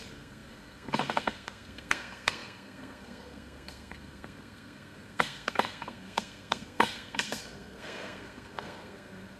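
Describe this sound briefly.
Light plastic clicks and brief handling rustles as a clear disposable needle-tip cartridge is handled and pushed onto a microneedle RF handpiece. They come in irregular clusters.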